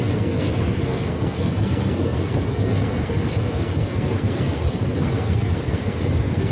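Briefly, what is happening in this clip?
A long freight train of loaded open box wagons rolling past: a steady low rumble of wagon wheels on the rails, with faint clicks now and then.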